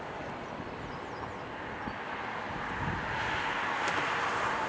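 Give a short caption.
Twin-engine jet airliner on final approach.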